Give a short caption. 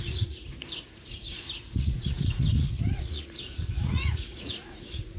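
Small birds chirping rapidly and continuously, over a steady low hum, with scattered low thumps.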